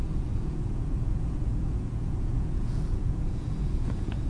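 Steady low rumble of a ship's engine-room machinery, with a couple of faint clicks about four seconds in.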